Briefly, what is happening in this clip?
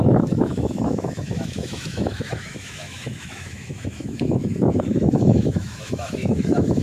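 Wind rushing over the microphone of a moving vehicle, with road noise underneath.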